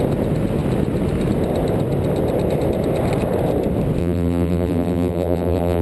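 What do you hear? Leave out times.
Loud, steady wind noise from the airflow of a tandem paraglider flight buffeting the action camera's microphone.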